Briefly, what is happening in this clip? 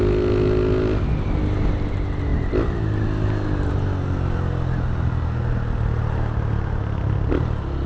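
160 cc motorcycle engine under the rider, pulling up through the gears.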